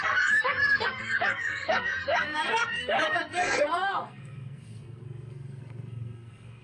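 A woman laughing in a quick run of short ha-ha pulses for about four seconds, the last ones rising in pitch. Then a faint low hum.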